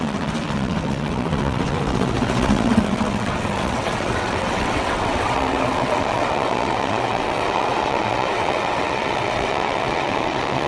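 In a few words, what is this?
steam train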